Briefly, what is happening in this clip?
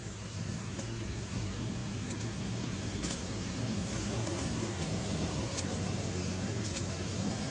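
Steady outdoor background noise: an even hiss with a low hum beneath it and a few faint clicks.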